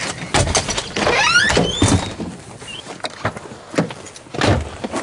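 Car doors opening and thunking shut as people climb into the front seats, with a short rising squeak about one and a half seconds in.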